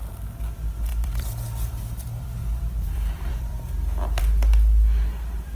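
Ballpoint pen scratching lines on paper and a plastic ruler being shifted on the sheet, with a few short scratchy clicks. Under it a low handling rumble from the hand and arm on the drawing board swells about four seconds in, then drops.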